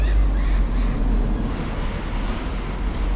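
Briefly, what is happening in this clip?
Outdoor canal-side ambience dominated by a low, uneven rumble of wind on the microphone.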